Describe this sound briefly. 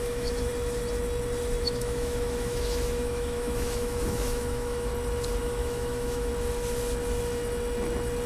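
A steady single-pitch electrical tone over a low hum, with a few faint ticks.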